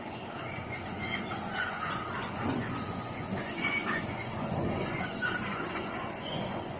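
Heavy construction machinery on a busy site: a steady high-pitched metallic squeal over a low mechanical rumble, with a few clanks.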